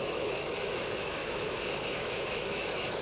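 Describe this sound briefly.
Handheld sandblasting nozzle blasting abrasive onto stone with compressed air to strip paint.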